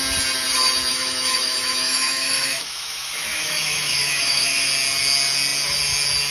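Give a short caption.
Angle grinder grinding down the steel bell-shaped base of a tractor's loader joystick shaft, in several passes. Louder stretches alternate with quieter ones, and the motor's pitch dips and recovers as the disc bites in and eases off.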